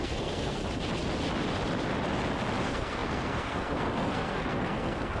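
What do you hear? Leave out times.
Heavy wind rushing over a helmet-mounted action camera's microphone while a mountain bike descends a forest trail at speed.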